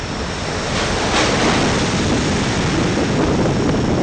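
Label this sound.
wind and traffic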